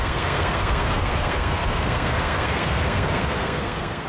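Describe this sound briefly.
Ocean surf.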